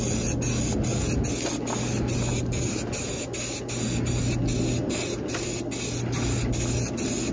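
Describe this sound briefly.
Aerosol spray paint can spraying in long steady hisses, laying down a first coat of paint.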